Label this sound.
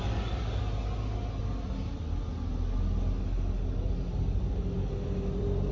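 car engine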